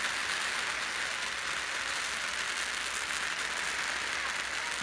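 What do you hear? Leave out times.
Strings of Chinese firecrackers going off in a dense, unbroken rapid crackle.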